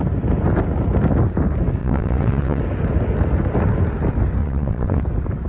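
Strong gusty wind blowing across the microphone, an uneven low rush that swells and drops from moment to moment.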